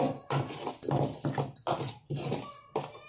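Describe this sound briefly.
Steel spoon stirring dry flour in a ceramic bowl, scraping and knocking against the bowl in quick, irregular strokes.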